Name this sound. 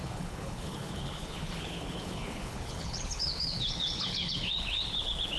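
bird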